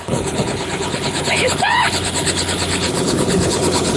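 A helicopter running on the pad, with a rapid, even beat that starts abruptly about a third of a second in. A voice is heard briefly over it about two seconds in.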